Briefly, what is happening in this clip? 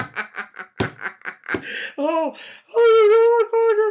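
A man laughing hard: quick breathy bursts of laughter.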